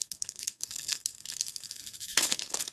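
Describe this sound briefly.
A foil trading-card booster pack being torn open by hand, its wrapper crinkling and tearing.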